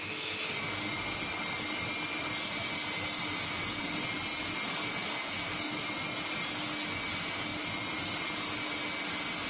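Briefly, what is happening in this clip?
Steel knife blade ground on a motor-driven grinding wheel, giving a rasping hiss under a low machine hum.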